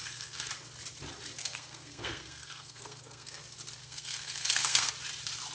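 Crunchy pork rinds being crushed by hand, crackling in many short bursts, with a louder burst about four and a half seconds in. A steady sizzle of pork steaks frying in butter in a skillet runs beneath.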